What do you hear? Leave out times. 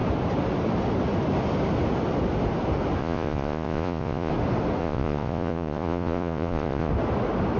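Ocean surf washing onto a sandy beach, a steady, even rush of noise without distinct separate wave crashes.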